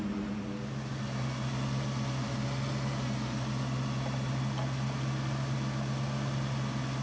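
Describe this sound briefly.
Ford Mustang 32-valve V8 idling steadily as it warms up with the heater on full, so that trapped air can be purged from a freshly refilled cooling system.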